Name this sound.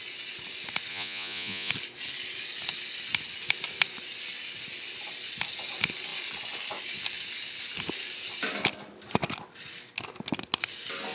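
kittens playing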